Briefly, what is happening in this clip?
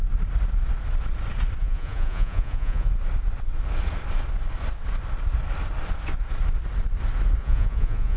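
Tractor diesel engine running steadily, with a low rumble.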